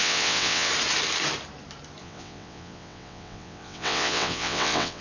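Tissue paper rustling and crinkling as a gift is unwrapped, ending in a sharper crackle about one and a half seconds in; after a quiet pause the paper rustles again about four seconds in.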